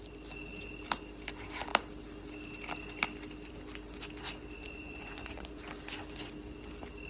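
A cat chewing on a piece of boiled snake: faint, quiet chewing with a few sharp crunches, the loudest about one and a half seconds in.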